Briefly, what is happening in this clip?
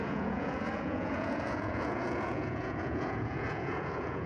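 F-16 fighter jet passing.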